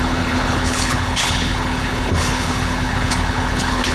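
Steady low electrical hum with a steady tone, from the powered-up CNC mill and its control cabinet, with a short click about one and a half seconds in and a soft knock a little later.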